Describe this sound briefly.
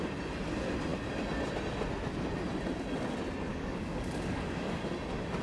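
Freight cars rolling past close by: a steady, loud noise of steel wheels on the rails, with scattered clicks of wheels over rail joints.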